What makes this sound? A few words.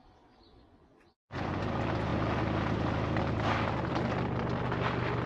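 water heater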